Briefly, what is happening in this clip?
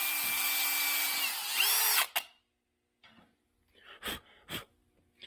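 Cordless drill boring a hole through a wooden drawer-pull knob.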